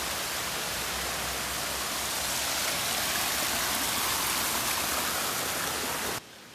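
Water rushing and splashing over rocks in a stone-lined stream channel, a steady even rush that cuts off abruptly near the end.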